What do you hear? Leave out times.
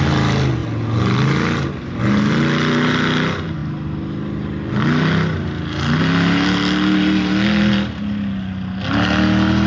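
Mega truck's engine revved hard over and over.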